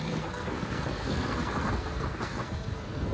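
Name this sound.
wind noise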